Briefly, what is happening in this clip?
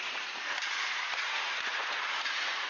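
Crowd of spectators clapping and cheering in a hockey rink: a steady, loud din dotted with many sharp claps.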